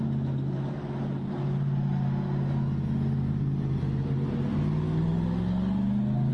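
Twin-turbo V8 of the Toyota GR GT3 race car prototype running at a steady low speed, then rising in pitch over the last two seconds or so as the car accelerates away.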